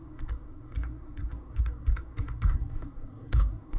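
Computer keyboard typing: a quick, irregular run of faint key clicks as a short word is typed, over a faint steady hum.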